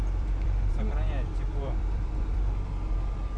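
Ural M truck's YaMZ-536 diesel engine running, heard inside the cab while driving as a steady low drone.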